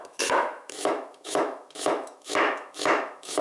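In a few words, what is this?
knife chopping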